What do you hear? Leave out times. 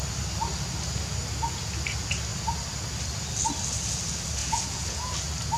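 Outdoor ambience.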